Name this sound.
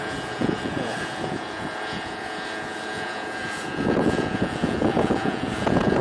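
wind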